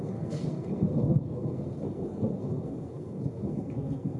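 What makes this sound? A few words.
thunder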